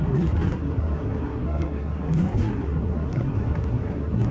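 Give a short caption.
Car driving at night, heard from inside the cabin: a steady low rumble of engine and road noise.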